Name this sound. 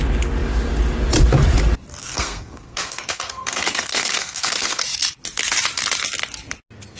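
slime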